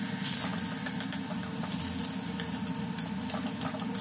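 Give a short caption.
Metal spatula stirring and scraping mashed potato around a kadai, with a light sizzle of hot oil, over a steady low hum.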